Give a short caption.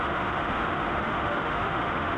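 A small vehicle cruising steadily along a road: a loud, even drone with a faint low hum under it that does not change in pitch or level.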